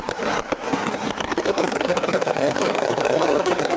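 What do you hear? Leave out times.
Fireworks crackling.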